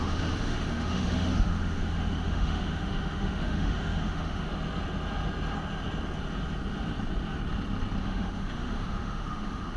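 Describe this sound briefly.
ATV (quad bike) engine running steadily under way, heard from on board, with wind on the microphone.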